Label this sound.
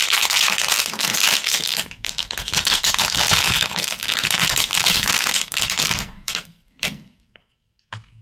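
candy wrapper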